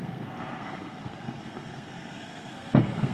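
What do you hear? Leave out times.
Aerial firework shells bursting in a display.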